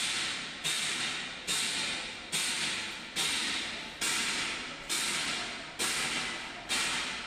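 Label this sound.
mechanical hiss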